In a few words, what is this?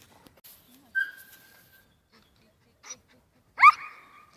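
dog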